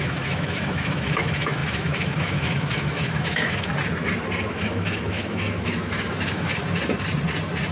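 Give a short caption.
Pressure cooker at full pressure, steam hissing steadily out past its jiggling weight valve while keema cooks inside.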